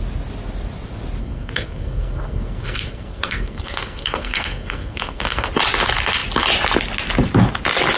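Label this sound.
plastic bag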